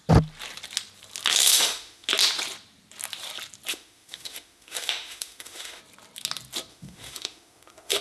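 Clear slime being stretched, squeezed and poked by hand. It gives a quick run of wet clicks, pops and squelches, with the heaviest squelch about half a second in.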